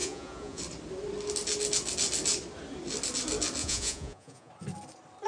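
Nail file rasping back and forth across fingernails in repeated short strokes, shaping them straight; the filing stops about four seconds in.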